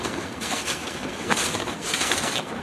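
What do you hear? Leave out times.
Close-up mouth noises of someone eating a frozen popsicle: several short hissy sucks and slurps.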